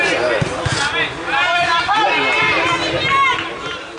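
Several people talking and calling out over one another, with a few brief low thuds about two-thirds of a second in.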